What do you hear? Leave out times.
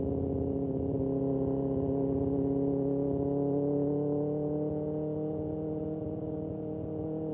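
BMW S1000RR's inline-four engine pulling in gear, its note rising slowly as the bike accelerates.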